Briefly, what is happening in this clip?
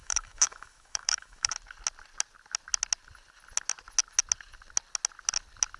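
Mountain bike rattling over a rough gravel track, picked up through the handlebar-mounted camera: a constant stream of small clicks and knocks from the bike and its tyres on loose stones, with a low rumble underneath.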